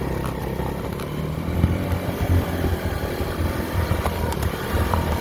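A small vehicle running with a steady low rumble as it moves over rough ground, with a few sharp knocks over the rumble.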